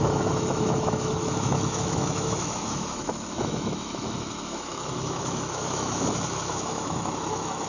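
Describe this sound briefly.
John Deere 5042 tractor's diesel engine running steadily under load as its cage wheels churn through flooded mud and water.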